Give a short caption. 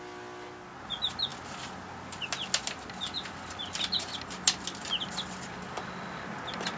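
Young chicks peeping in short, high, rising chirps.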